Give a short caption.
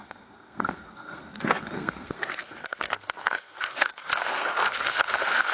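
Ocean whitewater rushing and splashing around a bodyboard-mounted camera as the board rides through broken surf, with sharp spattering crackles of water. It comes in surges.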